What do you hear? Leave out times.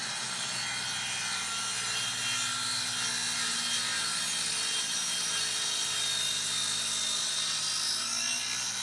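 Ryobi miter saw cutting a 45-degree angle through a 2x4.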